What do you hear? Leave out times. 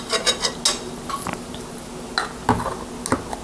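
Metal spoon clinking and scraping against a jar and a plate as chili paste is scooped out.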